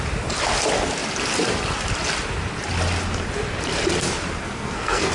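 Someone wading through shallow seawater, with a few short splashes of the legs in the water over a steady wash of water, and a low wind rumble in the second half.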